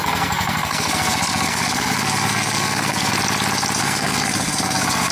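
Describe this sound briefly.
Small diesel engine of a miniature water-pump model starting.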